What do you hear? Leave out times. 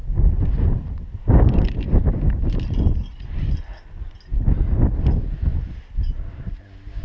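Wind buffeting the microphone in gusts, with rustling and knocks of a climbing rope being taken in hand over hand at a belay anchor.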